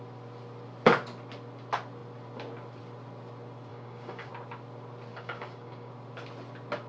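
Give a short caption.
Pie plates being handled against the face and body, giving a scatter of sharp clacks.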